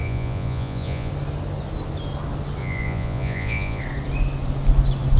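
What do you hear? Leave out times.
Small birds chirping and whistling short notes in woodland over a faint low hum.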